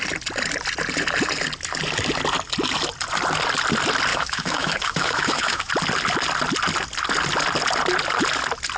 cwônat - Cornimont, France
cwônat // goulot de fontaine